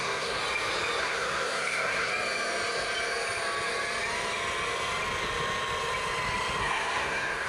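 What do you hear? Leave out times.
Small electric motors of a radio-controlled excavator and wheel loader whining as they are worked, several tones gliding up and down in pitch over a steady whirr.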